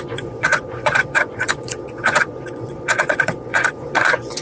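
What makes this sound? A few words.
felting needle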